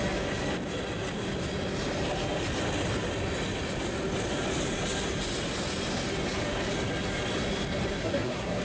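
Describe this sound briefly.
Empty coal gondolas of a unit freight train rolling steadily past, their steel wheels rumbling and clattering over the rail joints.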